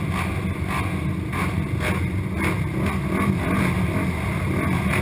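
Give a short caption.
Honda TRX450R race quads' single-cylinder four-stroke engines running at the starting gate, the rider's own engine closest, with other quads running on either side.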